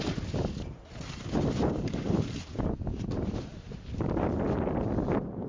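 Ski edges scraping and carving on firm snow as a racer turns through gates, in several surges about a second apart. The sound drops away abruptly near the end.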